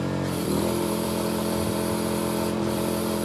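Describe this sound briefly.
Pressure washer running steadily, its engine note constant under the hiss of the wand's spray. The spray cuts out and starts again several times as the trigger is released and pulled.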